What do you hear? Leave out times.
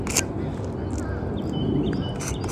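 Irregular sharp clicks and scuffs on an asphalt-shingle roof over a steady low rumble, with a few faint, short high chirps.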